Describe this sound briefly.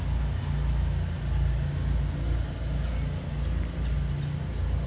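A steady low rumble that wavers unevenly in loudness, with no distinct event standing out.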